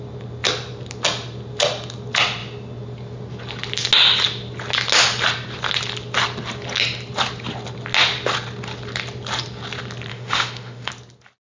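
Slime being pressed and squeezed by hand, giving sharp popping clicks as trapped air bursts. There are four spaced pops at first, then a quicker, irregular run of crackly pops, over a low steady hum.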